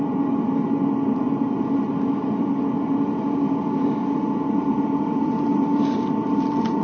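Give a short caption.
Chinese Webasto-type diesel air heater running during start-up, heard at its exhaust under the van. A steady hum and whine rise slowly in pitch, with a few faint clicks.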